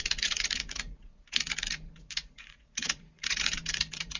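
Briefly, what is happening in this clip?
Typing on a computer keyboard: quick runs of key clicks in irregular bursts, with short pauses between.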